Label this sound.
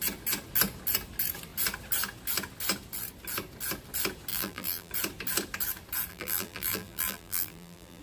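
ratchet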